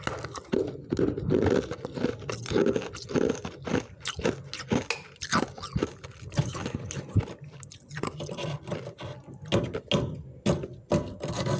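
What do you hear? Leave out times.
Thick freezer frost being crunched and chewed, in quick irregular crunches.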